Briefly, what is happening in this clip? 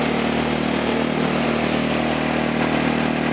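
Yard-Man lawn tractor's 16-horsepower Kohler engine running steadily as the tractor is driven across the lawn.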